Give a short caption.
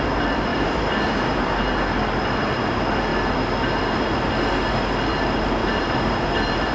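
Norfolk Southern diesel-electric freight locomotives approaching and passing close by: a loud, steady rumble of engines and wheels on rail, with a few thin high tones held throughout and three brief high hisses.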